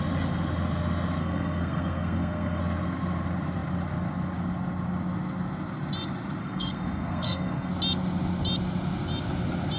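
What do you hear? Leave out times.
Kubota DC-93 rice combine harvester running steadily as it cuts and threshes rice: a low, even engine drone.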